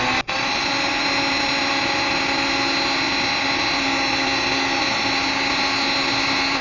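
Heat gun with a reflector nozzle running, a steady hum with a rush of blown air as it heats a Solder Seal splice to remelt the low-temperature solder. Its pitch rises briefly as it comes up to speed, then holds steady until it cuts off shortly before the end.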